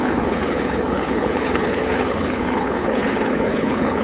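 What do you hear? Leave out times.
Bell 412 four-bladed twin-engine utility helicopter flying past, with a steady drone of rotor and turbine noise.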